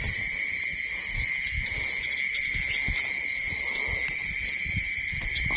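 Insects chirring in a steady, unbroken high-pitched drone, with scattered low thuds and rustling close to the microphone.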